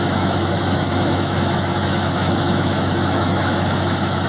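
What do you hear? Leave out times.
Truck-mounted borewell drilling rig running: a steady engine and air-compressor drone under a dense rushing noise.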